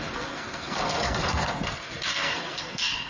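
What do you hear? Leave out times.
Metal gate chain rattling and clinking as it is unhooked and worked loose from a wire-fence gate.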